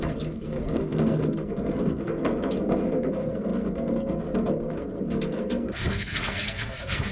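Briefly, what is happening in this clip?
Rice being washed by hand in a glazed ceramic pot at a stainless steel sink: running tap water, water sloshing and being poured off, and the wet grains being rubbed.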